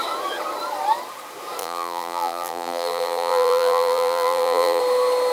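Newborn puppies squeaking and whimpering in many short rising-and-falling squeaks. From about halfway in, a steady held tone runs for nearly three seconds and then stops.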